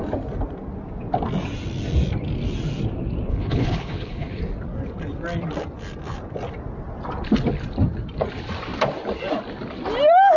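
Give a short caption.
Fishing reel ratcheting and clicking as it is wound against a fighting fish, a big snapper on a short jigging rod, with scattered handling knocks.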